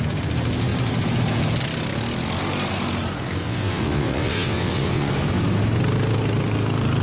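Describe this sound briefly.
Several quad bike engines running and revving, their pitch rising and falling, as the ATVs wade through a fast-flowing river, over the rush of water.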